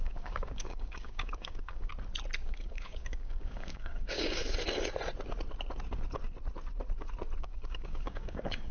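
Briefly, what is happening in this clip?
Close-miked eating: biting and chewing grilled squid in spicy sauce.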